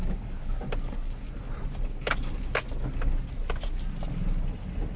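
Inside a moving car on a wet road: a steady low rumble from the engine and tyres, with about half a dozen short, sharp clicks scattered through it.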